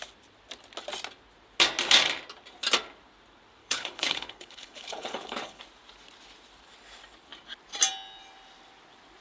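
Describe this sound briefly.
Stainless-steel coffee gear being handled: a string of clinks, clatters and knocks as a folding steel dripper is set up on a pot.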